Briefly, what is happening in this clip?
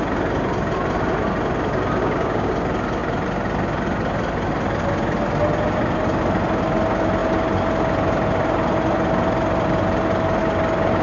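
Truck engine running steadily to drive the hydraulics of a truck-mounted 14-metre folding aerial work platform as the boom moves.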